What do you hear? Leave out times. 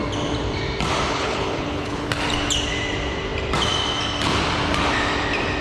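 Badminton rally in a sports hall.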